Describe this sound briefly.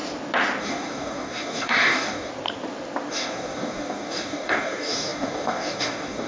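Chalk tapping and scraping faintly on a chalkboard as lines are drawn: scattered light taps.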